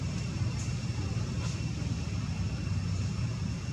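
Steady low rumble of distant motor traffic, with a faint constant high-pitched whine over it.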